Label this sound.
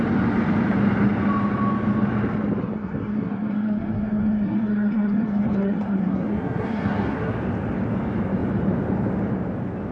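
semi truck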